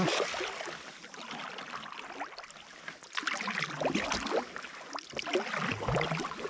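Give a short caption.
Kayak paddle strokes in calm sea water.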